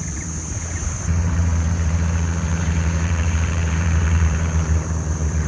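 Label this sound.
boat engine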